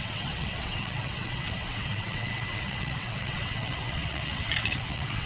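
Steady low rumble of distant traffic under a constant faint high-pitched drone, with a brief cluster of high chirps about four and a half seconds in.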